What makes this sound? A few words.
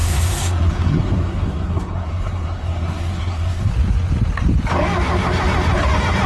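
engine starter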